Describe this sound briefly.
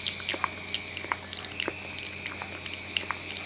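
ASMR mouth sounds close to the microphone.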